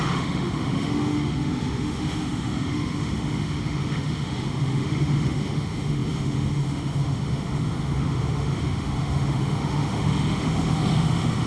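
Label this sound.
truck engine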